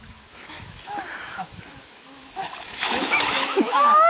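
A person splashing into shallow muddy water as she falls backward, a burst of water noise about three seconds in, with a short cry as it ends.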